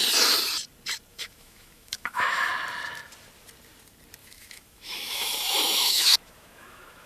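A man snorting a line of powder through a rolled tube: three long, harsh sniffs through the nose, the last cut off suddenly.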